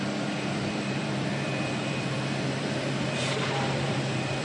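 Rubber extrusion and vulcanization production line running: a steady drone of motors and blowers with a constant low hum, and a brief hiss about three and a half seconds in.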